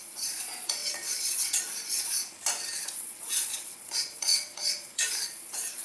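A metal spoon stirring and scraping a thick roux of lard and flour around a stainless steel pot in repeated short strokes, with now and then a sharp click of the spoon against the pot.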